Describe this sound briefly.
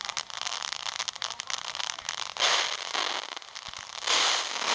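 Fireworks going off at close range: a continuous hiss and crackle.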